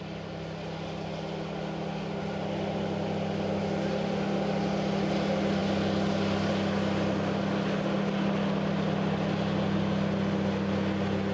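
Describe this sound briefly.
DD51 diesel-hydraulic locomotive hauling a container freight train past.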